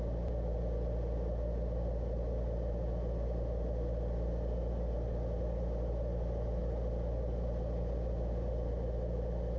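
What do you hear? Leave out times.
Cessna 172's piston engine and propeller droning steadily, heard from inside the cockpit.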